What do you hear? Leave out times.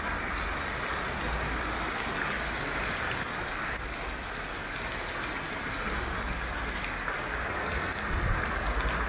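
Muddy rainwater flowing in a steady rush over a dirt street. Low rumbles come and go beneath it.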